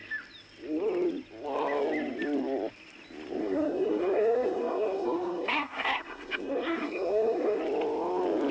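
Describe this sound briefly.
Lions roaring in long, wavering bouts separated by short pauses, with a few faint high chirps behind them.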